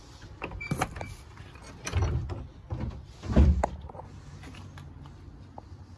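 A door being pushed open amid footsteps and handling knocks. There is a short squeak about half a second in and one heavy thump just under three and a half seconds in.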